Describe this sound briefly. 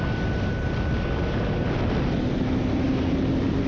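2019 KTM 300 XC's two-stroke single-cylinder engine running steadily under load as the dirt bike rides fast along a dirt track, heard from an onboard camera with wind and tyre noise.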